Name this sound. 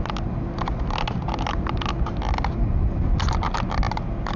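computer mouse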